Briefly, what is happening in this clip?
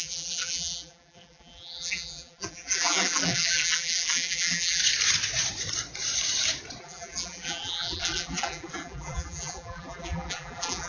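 Rustling and crinkling of a paper incense box and the thin wrapper around a bundle of incense sticks as they are slid out and handled.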